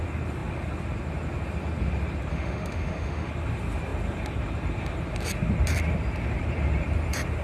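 Rajdhani Express train running at speed: a steady rumble of the wheels on the rails, with a few sharp clicks in the second half.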